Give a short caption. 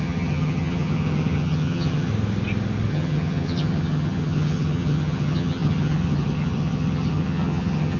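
A steady low buzzing hum.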